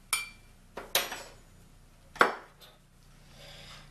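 Small stainless steel prep bowls and a metal measuring spoon clinking as they are set down on a countertop: three sharp clinks about a second apart, the last the loudest, with a couple of fainter taps.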